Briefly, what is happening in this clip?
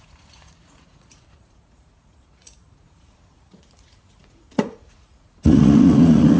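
Scattered clinks and knocks of scrap copper and a steel lid being handled at a small melting furnace and crucible.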